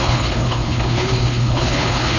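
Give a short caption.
Syma X11 mini quadcopter in flight: its four small geared motors and propellers make a mosquito-like buzzing whine whose pitch wavers up and down as the throttle changes.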